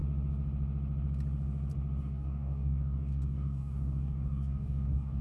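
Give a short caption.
Car engine and road noise heard from inside the cabin while driving on a snow-covered road.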